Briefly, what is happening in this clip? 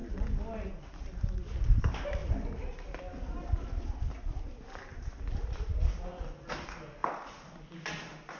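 Indistinct voices of people talking, with footsteps and heavy low rumble on the microphone.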